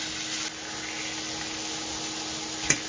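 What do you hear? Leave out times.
Meat slices sizzling in a hot oiled frying pan.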